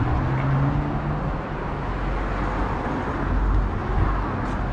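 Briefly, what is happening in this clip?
Road traffic passing.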